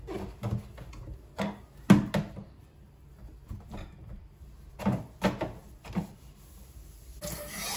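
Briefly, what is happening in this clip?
Scattered knocks and clatters.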